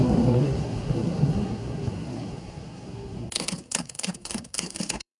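Thunder rumbling and slowly dying away over heavy rain. Near the end come about a second and a half of sharp, irregular clicks and taps, then the sound cuts off suddenly.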